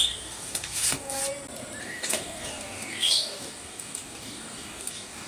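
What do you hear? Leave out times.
Birds chirping in short calls and sweeps.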